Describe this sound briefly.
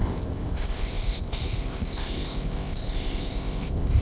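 Aerosol spray-paint can hissing in bursts.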